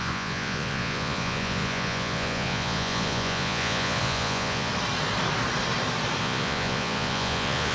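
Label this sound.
jet engine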